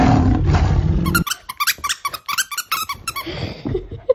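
Squeaker in a plush dog toy squeaking rapidly, about six short squeaks a second for about two seconds, as a West Highland White Terrier bites at it. The squeaks follow a loud burst of rustling in the first second or so.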